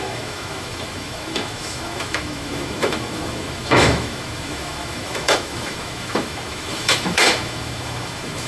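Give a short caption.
Irregular small clicks and knocks of a Dell Latitude E5480 laptop's case being handled and unscrewed with a screwdriver during disassembly.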